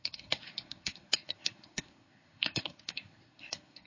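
Typing on a computer keyboard: quick, irregular keystroke clicks, with a short pause about two seconds in before another run of keys.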